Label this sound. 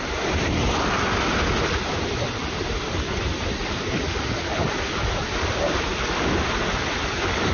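ocean waves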